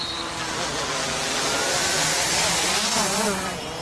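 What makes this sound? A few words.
whistle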